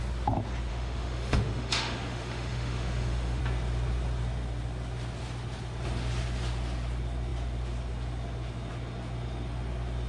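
Steady low droning hum of commercial kitchen equipment, with a couple of light knocks about a half and one and a half seconds in.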